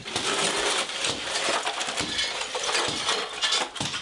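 Broken floor tile pieces clattering and scraping as they are scooped off the floor with a plastic dustpan: a dense run of small clinks and knocks.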